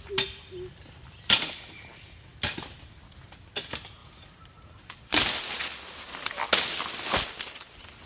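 Footsteps through forest undergrowth and leaf litter: sharp snaps of twigs about once a second at first, then from about four and a half seconds in louder, close rustling and crackling of leaves and branches as someone pushes through the vegetation.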